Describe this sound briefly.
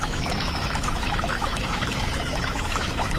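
Steady flowing water with birds chirping now and then.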